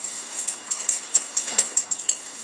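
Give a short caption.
Fabric rustling as a shirt is pulled on over the head.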